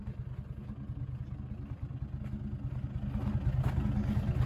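Toyota Land Cruiser's engine idling steadily, a low rumble that grows louder towards the end.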